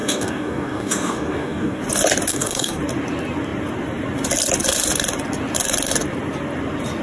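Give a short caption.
A white Java sparrow bathing in a small plastic bird bath, splashing the water with quick fluttering bursts.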